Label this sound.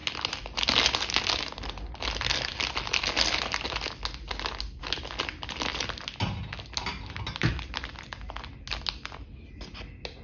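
candy wrapper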